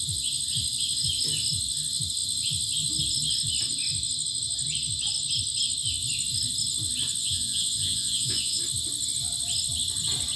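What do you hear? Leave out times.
Evening chorus of crickets trilling without pause in a high steady band, with short chirps repeating throughout, over a low background rumble.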